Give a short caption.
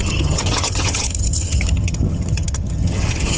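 A paper sandwich wrapper crinkling and rustling in the hands while a bite is taken from a soft bread-roll sandwich, with faint clicks of handling and quiet chewing.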